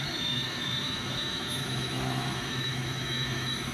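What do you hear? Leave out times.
CNC milling spindle running with a steady high whine as the cutter machines bone nut blanks under a hissing coolant spray.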